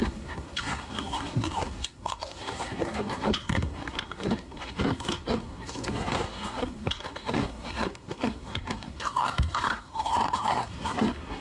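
Crushed ice being chewed close to the microphone: a rapid, irregular run of crisp crunches.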